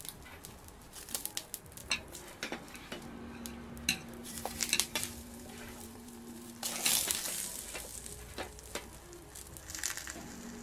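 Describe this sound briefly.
Hotteok (Korean sweet pancakes) frying in oil on a metal griddle: sizzling that swells up a few times, with quick clicks and knocks of metal utensils against the pan.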